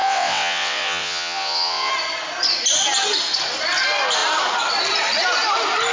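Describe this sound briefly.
Sound of a basketball game in a gym: spectators' voices and shouts, with a basketball being dribbled and short squeaks from the players' sneakers.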